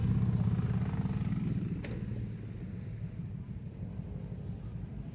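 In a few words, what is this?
street noise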